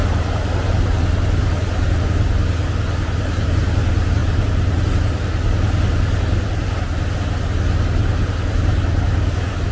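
The riverboat's eight-cylinder engine running steadily, a loud, even low drone.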